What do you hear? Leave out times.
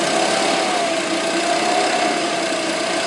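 Gas backpack leaf blower running and blasting air.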